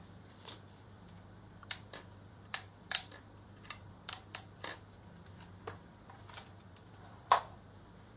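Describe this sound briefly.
About a dozen irregular, sharp clicks and taps from handling a hair curler and working a wig by hand.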